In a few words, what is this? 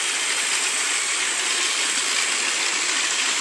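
toy train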